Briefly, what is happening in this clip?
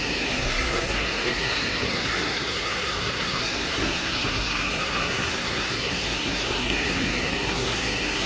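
Engine-driven pressure washer running steadily, its engine drone under the hiss of the wand's high-pressure jet spraying an exposed-aggregate concrete walkway.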